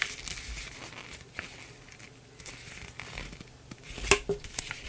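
Sony WH-1000XM4 headphones being handled: soft rubbing of fingers on the plastic earcups and headband, with scattered light clicks and one sharper click about four seconds in.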